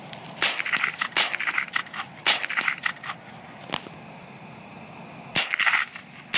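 Smith & Wesson M&P 15-22 semi-automatic .22 LR rifle firing six sharp shots at uneven intervals, each followed by a short ringing tail.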